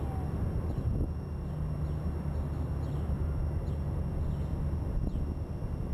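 Wind buffeting the microphone: a steady low rumble with a hiss over it, no pitched engine note.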